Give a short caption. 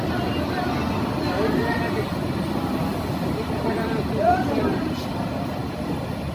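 Train running slowly, heard from on board, with a steady rumble of wheels on the track.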